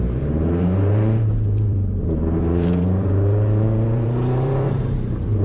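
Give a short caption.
Straight-piped exhaust of a 2004 Subaru WRX STI's turbocharged flat-four, heard from inside the cabin, running under load and cruising.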